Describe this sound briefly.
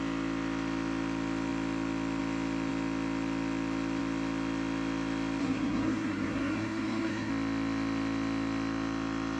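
Portable high-pressure PCP air compressor running steadily while charging an airgun with air: a loud, even mechanical hum with a strong low tone.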